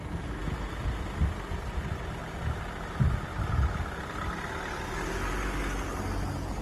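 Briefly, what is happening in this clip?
Engine of a white service van running at idle, a steady low rumble.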